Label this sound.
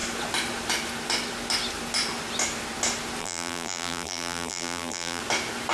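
ticking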